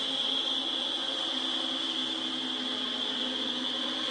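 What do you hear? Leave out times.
Two BNSF diesel-electric freight locomotives passing, engines running with a steady low drone and the rumble of the train, over a constant high-pitched ringing tone.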